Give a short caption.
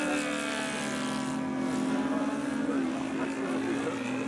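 Model airplane's NGH 38cc two-stroke gasoline engine and propeller running in flight overhead.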